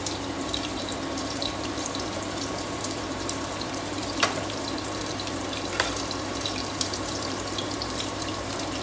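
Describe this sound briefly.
Pork binagoongan sauce simmering in a frying pan, a steady bubbling sizzle full of small crackles over a low steady hum.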